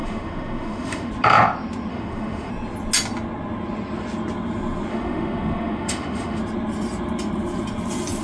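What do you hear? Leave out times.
Pot lid and metal utensils clinking against cookware, a handful of sharp knocks spread out over a steady low hum.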